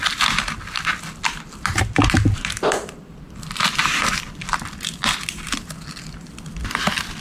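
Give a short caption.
Pet stroller being assembled by hand: scattered clicks and knocks as the plastic wheels and metal frame parts are handled and fitted.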